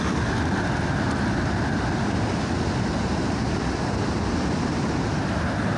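Steady rush of river water pouring over a weir, with wind buffeting the microphone.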